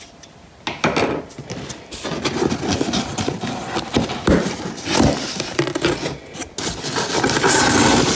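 A cardboard shipping box being opened by hand: packing tape cut and torn, and the cardboard flaps scraping as they are pulled open, with two sharp snaps about halfway through. Near the end comes a longer stretch of rustling as the packing slip is lifted off the packing peanuts.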